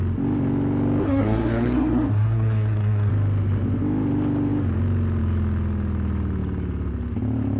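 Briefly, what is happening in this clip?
Yamaha XTZ 750 Super Ténéré parallel-twin engine running under changing throttle: its pitch climbs and falls several times, with abrupt drops as it changes gear or eases off. A few brief knocks sound over the engine.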